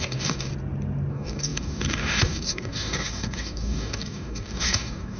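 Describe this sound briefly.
Yu-Gi-Oh trading cards being handled and slid past one another in the hands.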